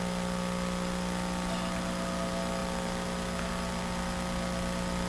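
Steady electrical hum with a faint hiss, unchanging throughout; no other sound.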